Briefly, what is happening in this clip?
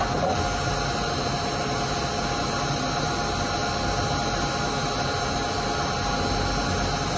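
Steady machine hum and hiss.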